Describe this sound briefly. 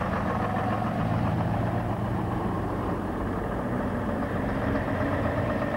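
Engines of vintage double-decker buses running, idling and pulling away, the pitch rising and falling gently as they move off and manoeuvre.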